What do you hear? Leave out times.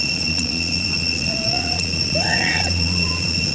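Steady high-pitched drone of forest insects, two unbroken tones held throughout.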